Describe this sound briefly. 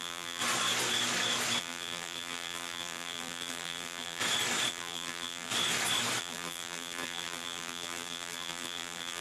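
Cricket chirping: a continuous high, rapidly pulsing trill that keeps going unchanged.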